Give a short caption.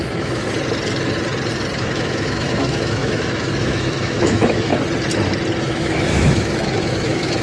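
Boat outboard engines idling: a steady hum over a constant hiss.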